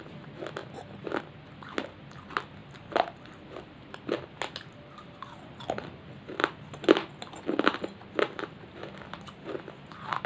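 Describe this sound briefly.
Brittle baked clay chips being bitten and chewed close to the microphone: sharp, irregular crunches throughout.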